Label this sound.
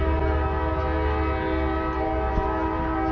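horn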